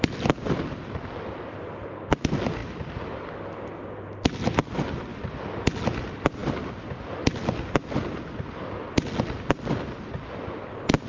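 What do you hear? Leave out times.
WECO Shinobi firework battery (cake) firing shot after shot.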